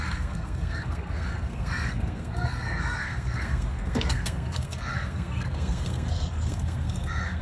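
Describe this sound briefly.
Water running from a stainless-steel drinking-water cooler's tap as someone drinks from it, over a steady low hum. Birds call repeatedly in the background.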